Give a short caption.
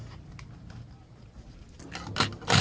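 Scattered plastic clicks and taps as an Aiwa HS-PS100 portable cassette player's casing and battery door are handled.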